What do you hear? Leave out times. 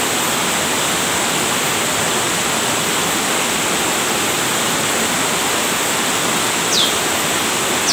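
Steady, even hiss of a forest stream and its surroundings.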